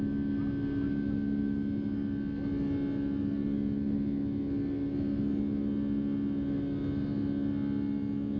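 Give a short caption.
Cabin drone of a Boeing 757-200's Rolls-Royce RB211 turbofans at climb thrust just after takeoff, heard beside the engine.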